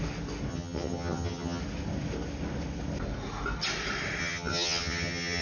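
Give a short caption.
Milking-parlour machinery running with a steady hum, with a few metal clanks and hoof knocks on the tiled floor.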